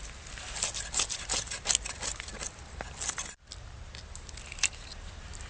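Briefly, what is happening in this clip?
Scales being scraped off a small bata fish against the blade of a boti.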